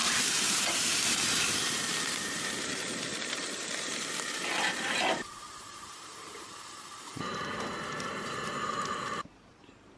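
Thin steaks sizzling in a stainless steel frying pan, loud and steady, with a few sharp clicks shortly before the sizzle cuts off about five seconds in. A quieter hiss follows.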